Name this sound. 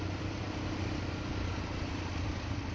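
ATV engine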